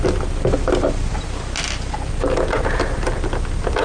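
Small screwdriver turning screws out of the bottom of a plastic case, making scattered light clicks and scrapes.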